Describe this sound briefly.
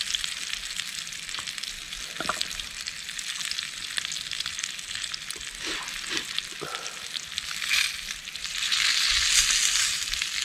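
Breakfast food frying and sizzling in a pan.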